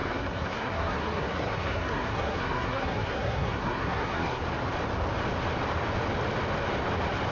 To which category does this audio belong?
Sound effects > Objects / House appliances